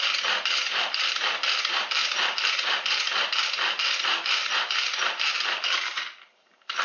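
Manual pull-cord food chopper worked with repeated pulls, its gears ratcheting and blades spinning as they mince pitted green and black olives: a loud, rapid clattering run that breaks off briefly about six seconds in, then starts again.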